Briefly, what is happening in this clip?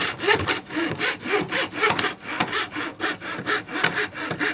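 Hacksaw cutting through a sheet of 3 mm caobilla plywood in quick back-and-forth strokes.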